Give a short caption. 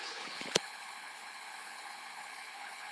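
Toilet flushing.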